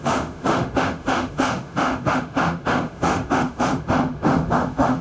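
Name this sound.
steam locomotive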